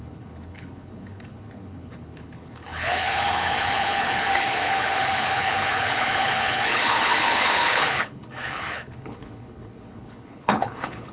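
Electric screwdriver driving a screw into the plastic roll cage: a steady motor whine for about five seconds, its pitch stepping up near the end before it stops, then a short second burst. A sharp click follows a couple of seconds later.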